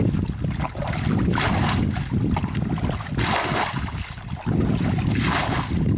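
Muddy water bailed by hand with a plastic bucket: three rushing splashes about two seconds apart as each bucketful is scooped and flung out of the pond. Steady wind rumble on the microphone underneath.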